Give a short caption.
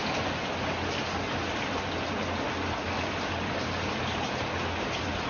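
Steady rain falling on leafy plants: an even hiss with many small drop hits.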